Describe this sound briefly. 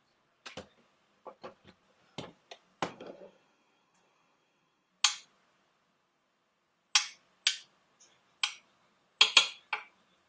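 Kitchenware being handled: a series of separate sharp clinks and knocks of glass containers, lids and utensils, scattered irregularly.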